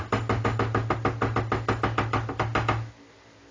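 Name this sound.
stove igniter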